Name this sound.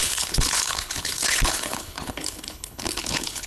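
foil wrapper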